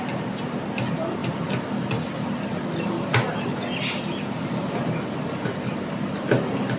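Small scattered clicks and ticks of a screwdriver, screw and nut working against a PVC fan blade and plastic hub as the blade is screwed on, with a sharper click just under three and a half seconds in and another about six and a half seconds in. A low steady hum runs underneath.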